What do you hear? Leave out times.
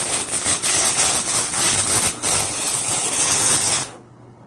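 Electric arc welding on a steel tube frame.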